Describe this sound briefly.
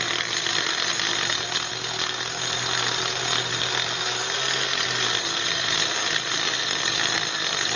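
Electric angle grinder with a toothed wood-carving disc running continuously and grinding into a walnut block. The motor's pitch dips and recovers several times as the disc is pressed into the wood. Some of the disc's teeth are knocked off, so it grinds rather than digging in fast.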